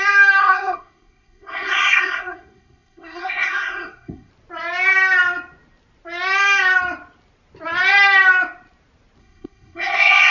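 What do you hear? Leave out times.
A 17-year-old domestic cat meowing over and over.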